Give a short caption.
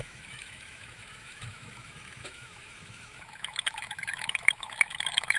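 Shallow rocky creek running over stones, heard with the microphone right at the water's surface.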